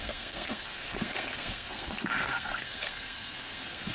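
Scattered light clicks and knocks of objects being handled, with a brief rustle a little over two seconds in.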